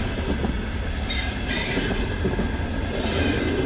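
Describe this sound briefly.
Container freight train of flat wagons rolling steadily past at close range: a continuous rumble of wheels on the rails, with thin high wheel squeal and sharp clicks as wheels cross rail joints.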